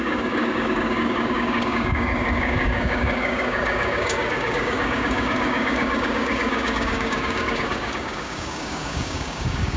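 G-scale model steam locomotive hauling log cars along the track, running with a steady mechanical hum that eases off near the end, with a few low bumps about two and a half seconds in and again near the end.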